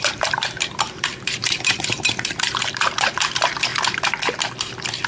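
A metal fork beating eggs in a ceramic dish, clicking against the dish about seven times a second, then stopping a little past four and a half seconds in.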